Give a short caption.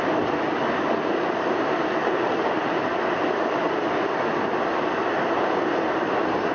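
R62A subway car running steadily at speed through a tunnel, heard from on board: a continuous even noise of wheels on rail and the moving car.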